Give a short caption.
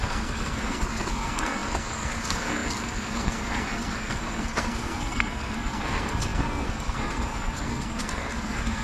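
Mountain bike rolling along a dirt forest trail.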